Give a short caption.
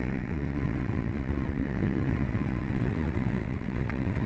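Motorcycle engines idling together, a steady low rumble.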